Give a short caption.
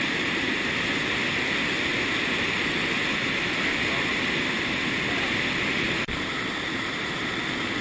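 Steady rush of wind and turboprop engine drone in the cargo hold of a C-130 Hercules in flight with its rear ramp open.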